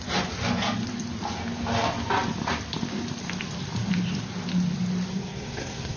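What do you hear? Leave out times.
Sun-dried goby fish frying in hot oil in a steel wok: a steady sizzle with scattered crackles and pops.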